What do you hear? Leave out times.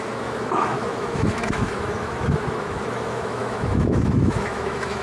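Honeybee colony buzzing steadily around an open hive being inspected. A few short knocks.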